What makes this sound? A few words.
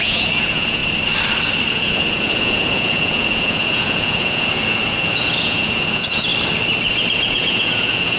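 bird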